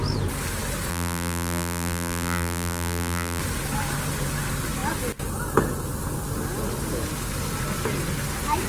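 Steady hissing outdoor background with faint, distant people's voices. The sound breaks off for a moment about halfway through.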